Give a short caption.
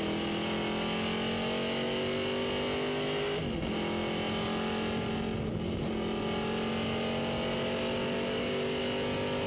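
DeKon Chevrolet Monza race car's engine at racing speed, heard from inside the cockpit.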